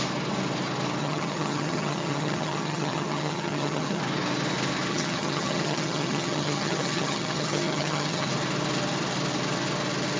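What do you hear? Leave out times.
Scania OmniDekka double-decker bus engine running at a steady drone, heard from inside the lower deck.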